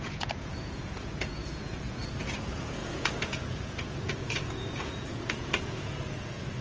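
A metal spatula clanking and scraping against a huge wok at irregular intervals as a large batch of fried rice is stirred. Under it runs a steady low rumble of street traffic.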